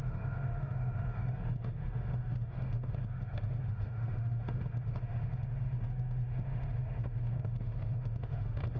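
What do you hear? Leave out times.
Arctic Cat Wildcat Sport side-by-side's engine running at a steady, low pitch while the machine drives along a rough dirt trail, heard from inside its cab.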